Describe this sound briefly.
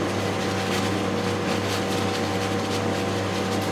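A steady machine hum holding several fixed tones, unchanging throughout.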